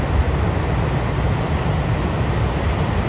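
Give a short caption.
Steady wash of ocean surf breaking along the shore, with a low, fluttering rumble of wind on the microphone underneath.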